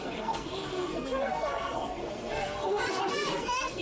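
Indistinct chatter of children and other visitors in a large room, with a child's high voice louder near the end.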